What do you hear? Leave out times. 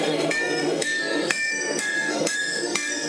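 Blacksmith's hammer striking hot steel on an anvil.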